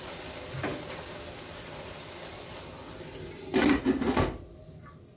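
Glass pan lid set down on a wide pan of simmering curry, clattering briefly about three and a half seconds in, over a faint steady simmering hiss from the pan. There is a light knock about half a second in.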